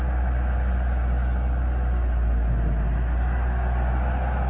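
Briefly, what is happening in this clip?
Heavy work-vehicle engine running steadily with a deep, continuous rumble that changes little.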